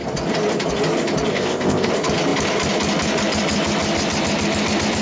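A small petrol engine catches on a very cold start and settles within about half a second into a fast, steady run on choke.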